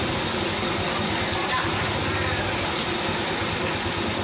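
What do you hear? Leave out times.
Chicken pieces deep-frying in a wok of bubbling oil over a gas burner: a steady low rumble of the burner flame under the sizzle of the oil.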